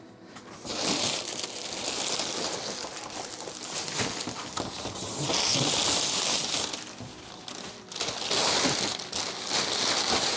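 Brown kraft packing paper being pulled out of a large cardboard box and crumpled: continuous rustling and crinkling that starts about a second in and swells twice, around the middle and near the end.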